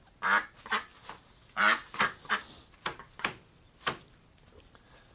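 A duck quacking: a run of about ten short, loud quacks that stops about four seconds in.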